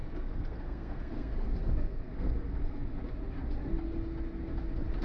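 City bus driving, heard from on board: a continuous low rumble of engine and road with rattling. A steady hum starts about four seconds in, lasts just over a second, and ends with a sharp knock.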